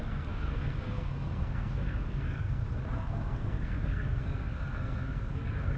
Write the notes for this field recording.
moto three qualifying one ... wellington straight ... dpa 4060s to Zoom H5 ...